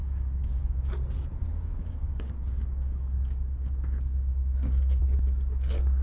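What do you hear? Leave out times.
A steady, deep drone runs under everything, with a handful of short thuds and scuffs scattered through it.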